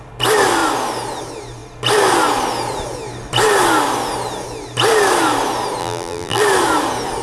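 Handheld electric air duster blowing in five short blasts, about one every one and a half seconds, each starting abruptly and tailing off. It is blowing debris out from under a sticking MacBook Pro butterfly keycap.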